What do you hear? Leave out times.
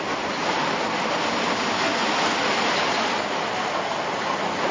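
Vekoma Boomerang steel roller coaster train running along the track overhead.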